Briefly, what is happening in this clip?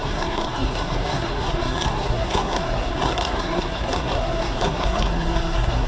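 Diamond HK36 Super Dimona motor glider's piston engine and propeller running steadily, heard inside the cockpit, with a faint irregular crackle over the drone.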